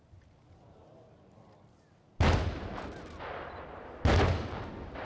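Two heavy explosions about two seconds apart, each starting suddenly and dying away in a long rolling echo: the blasts at the target area announced as laser JDAM bomb impacts.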